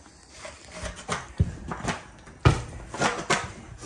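Irregular knocks and clunks of work on a mobile home's subfloor, half a dozen over a few seconds, the loudest about two and a half seconds in.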